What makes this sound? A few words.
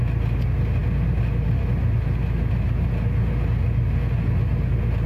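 vehicle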